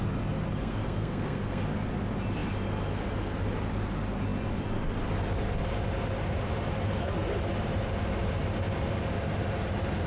Corso Roma, Serra De Conti AN, Italia - campari at caffé italia
ambience of the wooden walls small bar, people ordering some campari drinks, radio and refrigeration fans on the background.
(xy: Sony PCM-D100)
Serra De Conti AN, Italy